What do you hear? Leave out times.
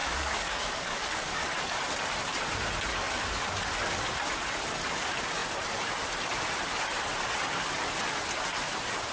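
Steady rain falling, with individual drops ticking. Low rumbles of distant thunder come in a few times.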